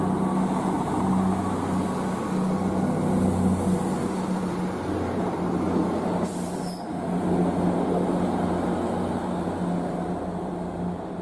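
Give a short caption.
Class 158 diesel multiple unit's underfloor diesel engines running with a steady low hum.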